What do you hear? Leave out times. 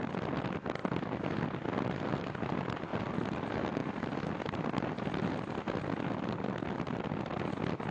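Steady wind rushing and buffeting over the microphone of a rider on a moving bicycle.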